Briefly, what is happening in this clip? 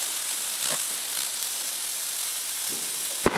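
Joho Pyro Pooping Dog novelty firework burning, a steady hiss with faint crackles as its ash 'poop' is pushed out.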